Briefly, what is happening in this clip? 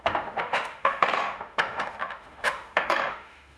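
Irregular workshop handling clatter.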